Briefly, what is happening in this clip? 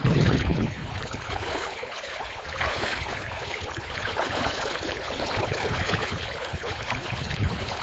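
Flowing river water, a steady rushing hiss.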